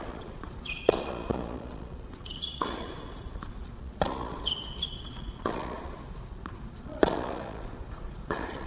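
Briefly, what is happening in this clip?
Tennis rally on an indoor hard court.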